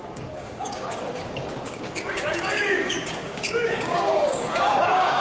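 Volleyball rally in a large indoor hall: several sharp smacks of the ball being hit, with players shouting calls to each other.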